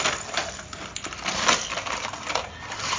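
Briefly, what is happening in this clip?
Small hard objects clinking and clattering in repeated bursts as they are handled and dropped.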